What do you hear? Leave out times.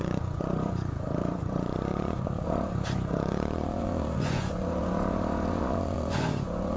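Motorcycle engine running under way, its pitch rising and falling as the throttle changes.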